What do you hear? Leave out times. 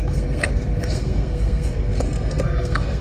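Golden snub-nosed monkey eating a peeled orange: a dense, irregular run of clicks and smacks from its chewing, over a steady low rumble and a faint steady hum.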